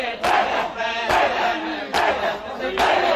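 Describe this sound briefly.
A crowd of men shouting together over a steady rhythm of sharp slaps: matam, open hands beating bare chests in unison.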